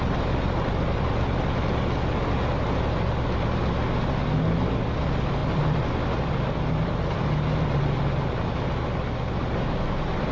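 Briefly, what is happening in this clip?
Car driving in heavy rain: a steady hiss of rain and wet-road tyre noise over a low engine and road hum.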